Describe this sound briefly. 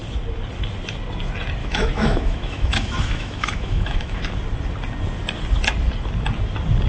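Town street ambience at night.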